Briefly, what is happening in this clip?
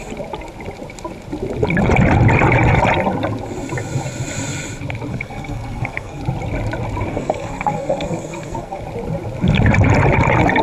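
Underwater ambience recorded through a dive camera.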